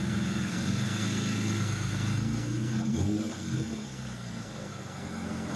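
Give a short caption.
Straight-piped Toyota Supra MKIV's rebuilt 2JZ straight-six running loud and steady.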